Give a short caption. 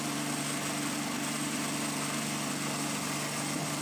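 Electric motor driving an Ostad Gold 4 rice-hulling machine, running with a steady, unchanging hum.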